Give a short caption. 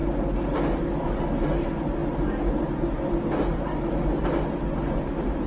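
JR Kyushu 817 series electric train running between stations, heard from inside the car: a steady rumble of wheels and running gear with a constant hum, and scattered sharp clicks over the rail joints.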